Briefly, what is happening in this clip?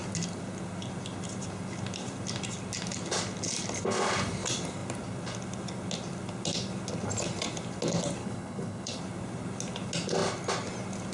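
Scattered small clicks, taps and scrapes of hands working a mains plug's plastic housing and wires while taking it apart.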